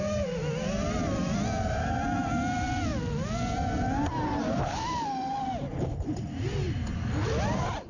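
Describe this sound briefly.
An FPV racing quadcopter's brushless motors running hard, their whine constantly rising and falling in pitch as the throttle is worked through the turns.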